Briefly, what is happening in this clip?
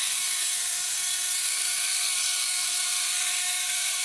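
A small electric motor whirring in several long runs, starting abruptly and stopping or winding down between them, with a steady hiss and a few fixed whining tones.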